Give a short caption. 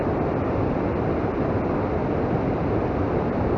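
Steady rushing of flowing river water, an even noise that does not change.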